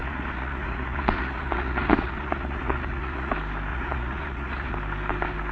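Surface noise of an old film soundtrack: a steady low hum with hiss and irregular crackle, pops and clicks scattered throughout.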